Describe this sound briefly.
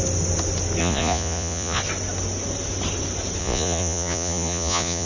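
A steady, high-pitched insect chorus, with a low steady hum underneath.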